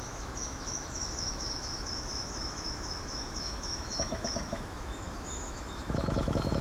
strong wind, beautiful creaking